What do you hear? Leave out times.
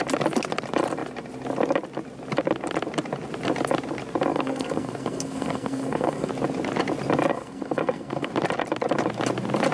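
Jeep Wrangler driving over a rough, rocky trail: the engine runs steadily, with many knocks and rattles from the body and tyres jolting over rocks and branches.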